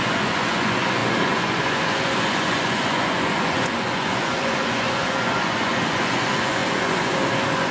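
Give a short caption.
Steady machinery noise: a dense, even hiss with a few faint steady tones running through it.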